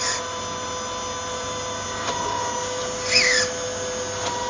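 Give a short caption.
Small electric motor of a 1/14 RC tipper truck's lift drive whining steadily as it raises the dump bed.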